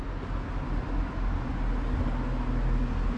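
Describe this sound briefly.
Car engine running at low speed, a steady low hum over general street noise.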